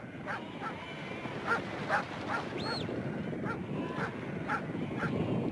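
Sheepdogs barking repeatedly, about twice a second, over the dense noise of a large flock of sheep on the move. One short rising-and-falling whistle sounds about two and a half seconds in.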